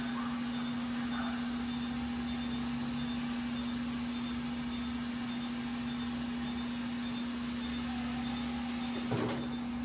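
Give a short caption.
Crown electric stand-up reach truck lowering a pallet from a high rack: a steady hum, with a repeating high beep through the first part.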